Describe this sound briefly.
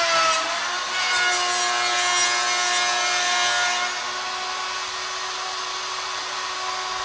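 Router on a CNC ornamental mill running, its bit milling the taper on a square wooden leg blank. The motor's steady whine shifts in pitch a few times as the cut changes, with louder stretches of cutting noise coming and going.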